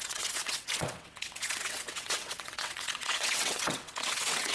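A 2012 Topps Tribute baseball card pack's wrapper being torn open and crinkled by hand, with a knock about a second in.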